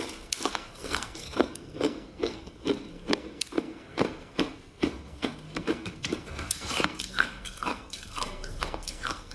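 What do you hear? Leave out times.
Biting and chewing of a crunchy purple food.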